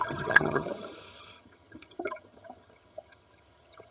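Underwater, a diver's exhaled air bubbles gurgling out in a burst lasting about a second and a half, followed by a few faint gurgles and clicks.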